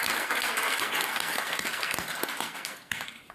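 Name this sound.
applause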